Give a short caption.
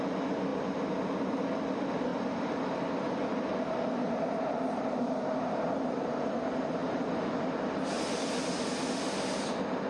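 Electric commuter train running at speed through a subway tunnel: a steady, loud rumble of wheels and car body.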